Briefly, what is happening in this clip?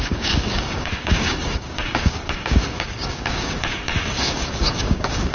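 Chalk writing on a chalkboard: soft scratching strokes broken by many sharp, irregular taps as the chalk meets the board.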